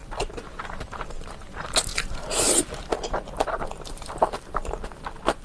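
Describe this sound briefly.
Close-miked eating of jajangmyeon.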